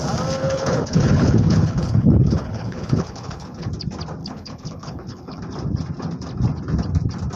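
Domestic pigeons: a flock's wings flapping as they fly in and land, loudest from about one to two and a half seconds in, with a short coo about half a second in. After that come many quick light taps as the birds peck grain off a plastic tarp.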